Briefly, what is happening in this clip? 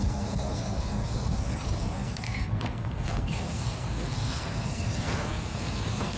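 Aerosol can of metallic gold spray paint hissing as it is sprayed.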